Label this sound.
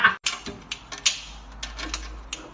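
cage lock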